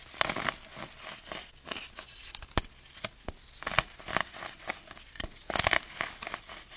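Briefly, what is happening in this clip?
Cup-shaped blocks of compressed baking soda being squeezed and crumbled by hand.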